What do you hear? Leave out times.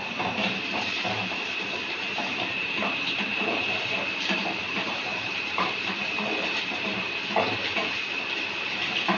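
A wooden spatula scraping and stirring scrambled egg, onion and tomato frying in oil in a kadai. The frying gives a steady hiss, the spatula small irregular scrapes and knocks against the pan, and a faint steady high tone runs underneath.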